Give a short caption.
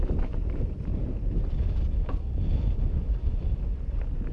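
Wind buffeting the camera microphone over the rumble and rattle of a mountain bike rolling fast down rocky dirt singletrack, with scattered knocks as the tyres hit stones.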